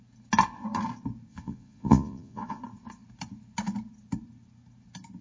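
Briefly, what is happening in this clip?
Handling noise from a Belimo LF24-SR damper actuator's case being turned and pressed on a wooden workbench: irregular clicks and light knocks.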